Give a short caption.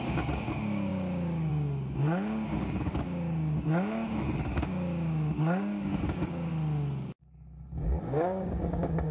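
Nissan 350Z's 3.5-litre V6 free-revving through an aftermarket stainless-steel valved exhaust.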